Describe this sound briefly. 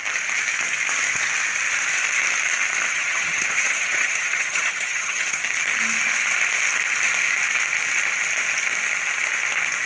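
Marinated chicken pieces frying in hot oil in a kadai: a steady, dense sizzle and crackle.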